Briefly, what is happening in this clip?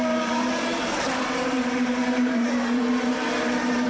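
A pack of IndyCars running at speed through the corner, many twin-turbo V6 engines overlapping in one loud, continuous sound.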